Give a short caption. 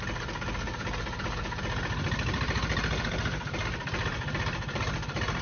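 Diesel tractor engine running steadily just after a push start, its battery run flat.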